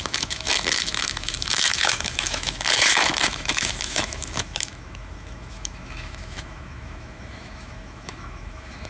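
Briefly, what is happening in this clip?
A trading-card pack wrapper being torn open and crinkled in the hands.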